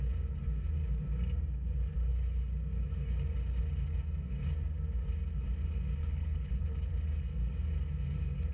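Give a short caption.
A boat's engine running steadily while under way, a heavy constant rumble with a steady hum.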